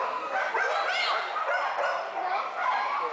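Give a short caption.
Dogs yipping and barking in quick, overlapping high calls, almost without pause, mixed with people's voices.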